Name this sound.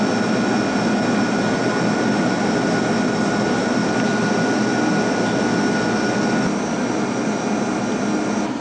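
machine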